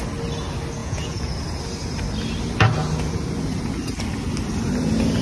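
Outdoor street ambience: a steady low rumble of road traffic with footsteps on the pavement, and one sharp knock about two and a half seconds in.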